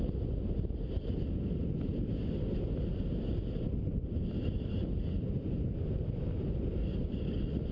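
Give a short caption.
Wind buffeting the microphone of a skier's point-of-view camera, mixed with skis sliding on groomed snow.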